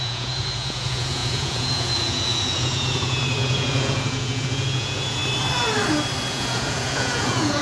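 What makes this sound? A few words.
engine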